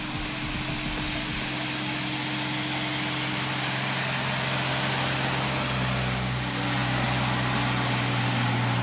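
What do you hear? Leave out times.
Hako City Master compact tool carrier running steadily while its front rotary brush sweeps snow.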